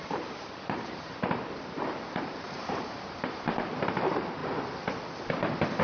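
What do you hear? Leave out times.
Aerial fireworks going off in quick succession.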